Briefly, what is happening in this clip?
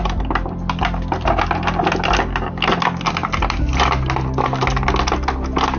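Clear plastic blister packaging crinkling and crackling as hands handle it, a dense, irregular run of small sharp crackles.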